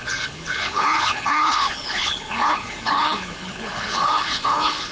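Short honking bird calls, repeated two or three times a second in loose runs.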